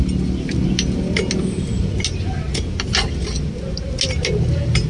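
Scattered light clicks and ticks at irregular intervals from a test lamp and wiring being handled, over a steady low hum.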